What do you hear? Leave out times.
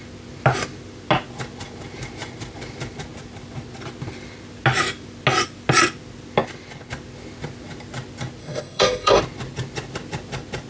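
A chef's knife chopping fresh cilantro and mincing garlic on a wooden cutting board, each stroke a sharp tap of the blade on the board.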